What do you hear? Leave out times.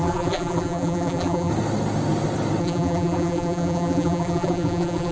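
JCB 3DX backhoe loader's diesel engine running steadily while the backhoe arm digs soil and loads it, with a few light knocks.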